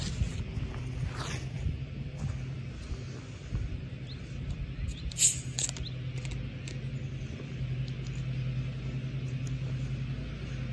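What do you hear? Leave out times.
A plastic Diet Coke bottle's screw cap twisted open.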